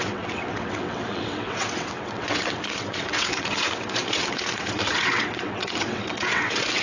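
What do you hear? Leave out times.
Crinkly plastic candy wrappers being twisted and peeled open by hand: an irregular crackling with sharper crackles now and then.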